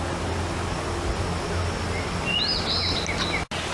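Outdoor ambience of a songbird giving a short run of chirping calls a little over halfway through, over a low steady hum.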